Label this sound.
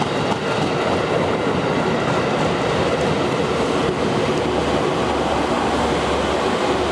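train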